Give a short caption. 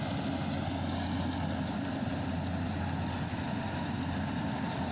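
Rice combine harvester running steadily while it cuts the standing paddy, an even engine drone with no change in level.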